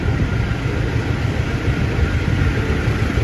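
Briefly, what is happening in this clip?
Diesel-hauled passenger train passing close by.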